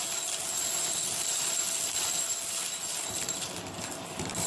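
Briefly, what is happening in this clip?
Hart vacuum running steadily while it sucks up fluff and small hard debris from carpet, with irregular crunching clicks and rattles as beads and crumbs are pulled through the nozzle.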